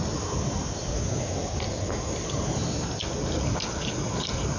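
Cicadas droning in a steady, high-pitched chorus, with a few short, high chirps scattered over it.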